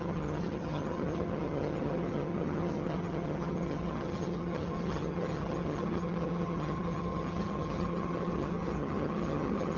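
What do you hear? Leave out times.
Fiat Seicento Sporting Abarth's small four-cylinder engine running hard under load on a rally stage, heard from inside the car. The pitch holds fairly steady.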